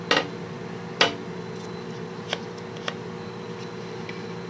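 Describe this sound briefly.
A slow cooker's stoneware pot and lid being handled: several sharp knocks and clinks at irregular intervals.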